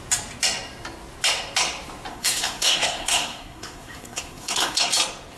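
Irregular metal clicks and clanks from a rotary screen printing press's print-head arm and clamps as they are handled and adjusted by hand: about a dozen sharp knocks, some in quick clusters, starting about half a second in.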